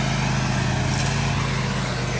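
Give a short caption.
Toro zero-turn riding mower running steadily under load, its engine note and spinning blades cutting grass.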